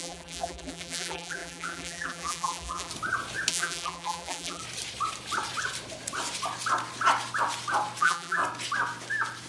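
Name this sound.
puppies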